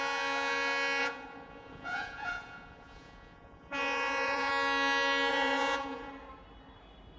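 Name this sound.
train horn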